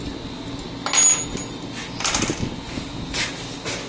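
Small steel parts of a .22 rifle's action clinking against metal twice, about a second apart, each with a brief high ring; the first is the louder.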